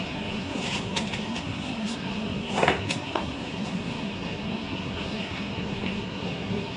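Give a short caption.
Milk being poured from a can into a plastic measuring cup and from the cup into a mixing bowl, with a few light knocks of the can and cup.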